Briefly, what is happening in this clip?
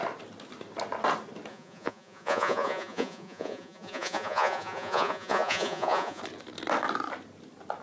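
Hollow plastic ball-pit balls clattering and knocking against each other and the hardwood floor as a fox terrier noses and paws through them.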